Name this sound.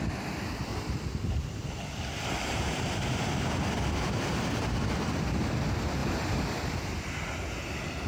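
ocean waves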